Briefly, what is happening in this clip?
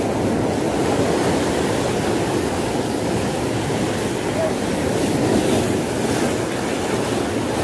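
Steady rush of sea water and wind: waves washing and breaking continuously, with no distinct events.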